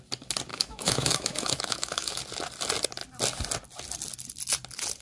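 Packaging crinkling and rustling as it is handled, in a rapid, irregular series of crackles.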